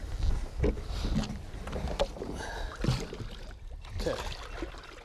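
A landing net holding a musky being handled at the side of a boat: water sloshing and a few sharp knocks about a second apart, over a low rumble.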